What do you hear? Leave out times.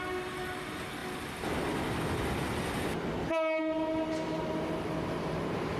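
Train horns on British diesel multiple units.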